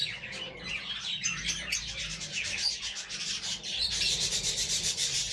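Lovebirds chirping in a fast, even run of high notes that builds from about one and a half seconds in, over the rustle of a hand moving among the chicks in dry nesting straw.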